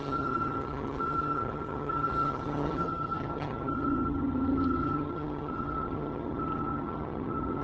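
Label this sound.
reversing alarm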